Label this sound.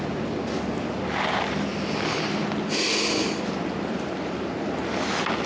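breathing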